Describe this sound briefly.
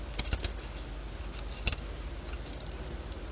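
Scattered, irregular light clicks and taps from a paintball marker's trigger frame and its small parts being handled and fitted by hand.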